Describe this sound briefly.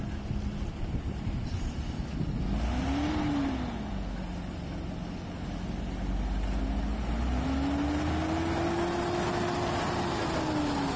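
Tata Prima heavy truck's diesel engine running with a low rumble, revving up and falling back several times.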